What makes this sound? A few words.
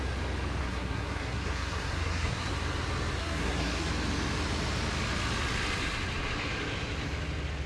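car engine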